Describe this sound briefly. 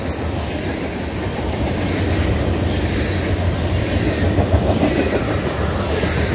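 Freight cars (steel coil cars and tank cars) rolling past close by with a steady rumble. The wheels clatter again and again over the rail joints.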